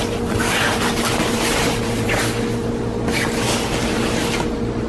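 Shell fabric of a puffer parka rustling and swishing in soft scattered bursts as the coat is handled and its front folded open, over a faint steady hum.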